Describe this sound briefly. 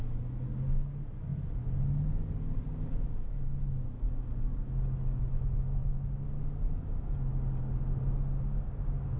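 Cabin noise inside a 2021 Cadillac Escalade ESV picking up speed to about 42 mph: steady low road and engine rumble.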